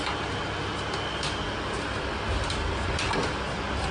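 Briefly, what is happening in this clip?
A wooden door being handled: a few light clicks and knocks.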